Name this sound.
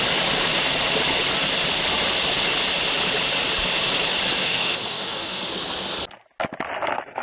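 creek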